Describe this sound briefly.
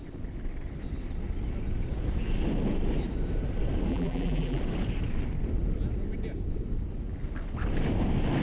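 Airflow buffeting a selfie-stick action camera's microphone in paragliding flight: a loud low rushing that swells and eases in several gusts.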